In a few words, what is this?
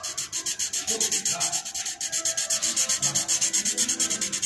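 crayon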